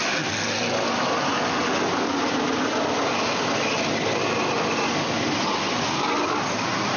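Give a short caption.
Several V8 muscle race cars rolling past one after another at low speed, their engines running loudly with small rises and falls in revs.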